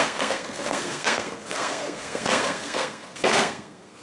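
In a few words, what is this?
cat tunnel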